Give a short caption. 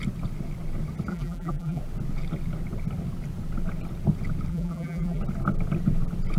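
Water lapping and splashing against the plastic hull of a Viking Profish Reload sit-on-top kayak as it moves through calm water, with a steady low rumble and many small scattered ticks.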